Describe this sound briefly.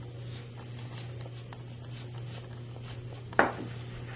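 A pad of steel wool rubbing wooden ash and black walnut checker pieces by hand to smooth the dried first coat of finish.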